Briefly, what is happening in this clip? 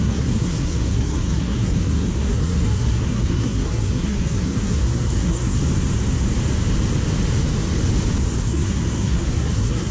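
A fast mountain river rushing over rocks, a steady, even rush of white water.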